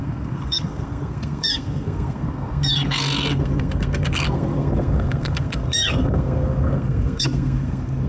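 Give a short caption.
Terns giving repeated sharp alarm calls, each falling in pitch, as they dive at an intruder near their nest with eggs. This is nest defence.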